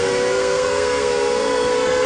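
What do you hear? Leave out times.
FPV racing quadcopter's motors and propellers whining, heard from its onboard camera.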